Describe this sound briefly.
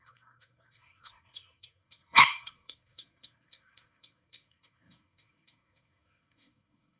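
Puppy whimpering and yipping faintly.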